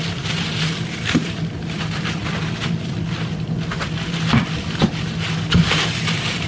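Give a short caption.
Plastic wrap crinkling and rustling around a wedge of pumpkin while a kitchen knife cuts into the pumpkin.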